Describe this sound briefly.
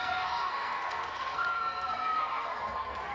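Basketball game heard in a gymnasium: a ball bouncing on the hardwood court amid players' and spectators' voices calling out, with no commentary.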